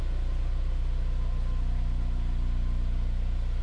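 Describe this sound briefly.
A steady low mechanical hum that does not change, with a faint hiss above it.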